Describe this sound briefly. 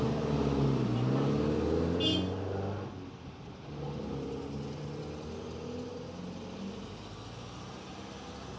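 Vintage cars, a Volkswagen Beetle among them, driving past one after another, their engines revving up and easing off as they pull through.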